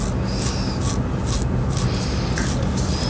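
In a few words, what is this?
rubbing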